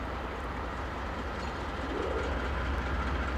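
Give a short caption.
A lash-up of diesel-electric locomotives rolling slowly, with a steady low engine rumble and wheel-on-rail noise.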